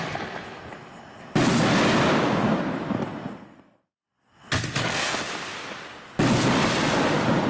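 Two Black Cat Neon Diablo firework shells, each fired with a sharp bang and then bursting with a louder boom about two seconds later. Each boom trails off over a second or two before going quiet.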